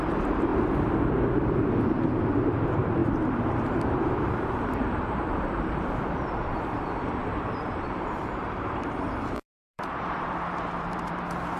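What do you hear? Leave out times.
Electric trains running through a station: a steady rolling rumble, a brief dropout.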